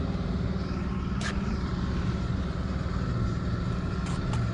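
An engine running steadily at a constant speed, with a few short sharp clicks or taps over it, one about one and a half seconds in and a couple near the end.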